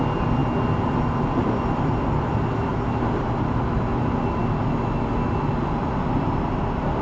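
Steady running noise of a JR East 701-series electric train heard inside motor car KuMoHa 701-5009 while under way, the wheels on the rails making an even rumble, with a faint high whine that fades in and out.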